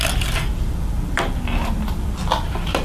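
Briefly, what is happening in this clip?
Small plastic paint cups being opened and handled on a tabletop: scattered light plastic clicks and taps.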